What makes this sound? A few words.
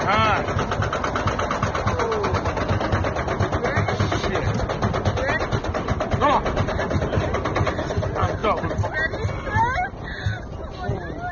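wind noise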